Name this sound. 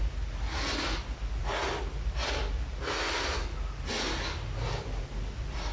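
breathing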